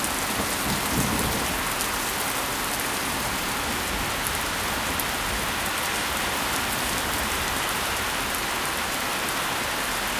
Heavy Rain
rain, nature, thunder